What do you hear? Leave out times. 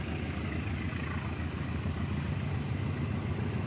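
CC 201 diesel-electric locomotive running under power as it approaches hauling a passenger train, its engine growing steadily louder.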